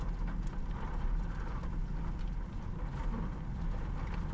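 Strong wind buffeting the microphone: a loud, steady low rumble that swells and dips with the gusts.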